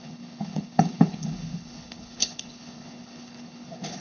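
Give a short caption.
Small hammer tapping a punch against the steel frame of an old top-break revolver: sharp metal taps in quick runs.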